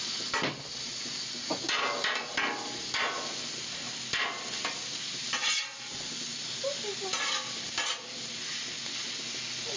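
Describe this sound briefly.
Sliced chicken sizzling steadily on a hot, oiled steel griddle top of a Blackstone griddle. A metal spatula scrapes and clacks against the steel as the chicken is turned and broken up.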